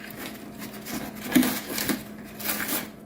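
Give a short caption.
A cockatoo tearing and chewing cardboard with its beak and rummaging through shredded cardboard in a box: irregular crackling, snapping and scratching, with a few short pauses. A faint steady hum runs underneath.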